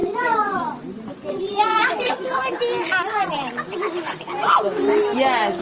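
A group of young children's voices chattering and calling out over one another.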